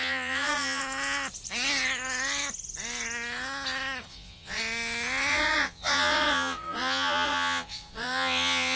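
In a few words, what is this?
otter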